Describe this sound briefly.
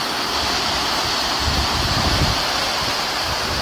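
Heavy rain falling steadily onto a paved and grassy courtyard, a constant hiss.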